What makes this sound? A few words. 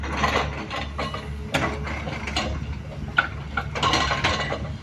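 falling rocks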